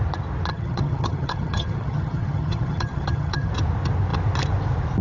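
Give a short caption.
A small carving axe chopping into a block of red oak in quick, light strokes, about a dozen sharp knocks in two bursts, some with a brief ring from the steel, as the block is trimmed into a wedge.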